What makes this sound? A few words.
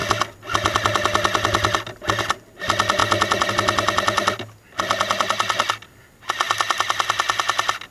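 airsoft gun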